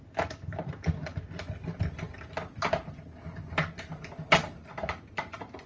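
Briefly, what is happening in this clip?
Stampin' Up hand-cranked die-cutting machine being turned, rolling a stack of clear cutting plates with a metal die and gold foil through its rollers.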